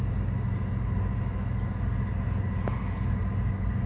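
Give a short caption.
A steady low hum of a running motor, with a few faint light clicks.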